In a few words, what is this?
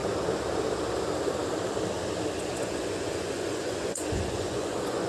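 parakeet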